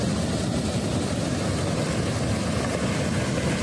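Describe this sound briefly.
Steady, loud rushing and churning of water surging up in domes from submerged outlets into a hydroelectric plant's regulating pond, deep and without a break.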